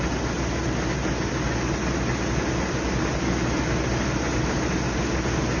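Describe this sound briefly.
Massey Ferguson 86 combine harvester running steadily while it cuts barley: the engine runs, and the header reel and threshing machinery work, heard from the operator's platform.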